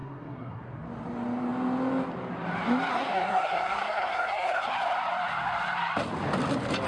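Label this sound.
car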